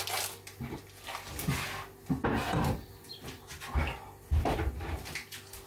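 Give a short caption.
Kitchen clatter of utensils and dishes: a series of separate sharp knocks and clinks.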